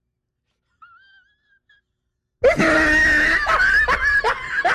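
A person laughing in a wheezing, high-pitched way: a run of short falling-pitch 'hee' sounds, about two to three a second. The laughter starts suddenly and loudly about two and a half seconds in, after near silence.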